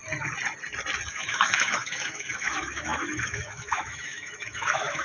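Water pouring from a pipe into a partly full concrete tank, splashing steadily onto the water surface as the tank fills.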